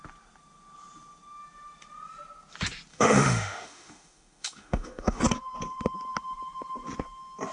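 A man clears his throat once, the loudest sound, a little past halfway through the first half. After that comes a run of sharp taps and rustles from the paper pages of a magazine being handled and turned. A faint steady high tone sits underneath.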